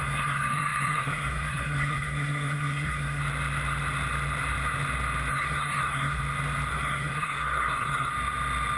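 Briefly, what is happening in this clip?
Snowmobile engine running steadily at speed, a constant low engine drone with a steady high whine over it.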